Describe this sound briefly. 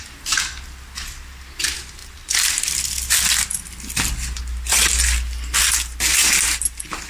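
Footsteps crunching over gravel, rubble and fallen plaster debris, an irregular series of crunches, with a steady low rumble underneath.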